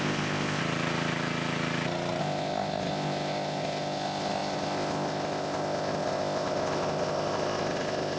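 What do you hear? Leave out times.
Engine of a large-capacity water pump running steadily at a constant drone.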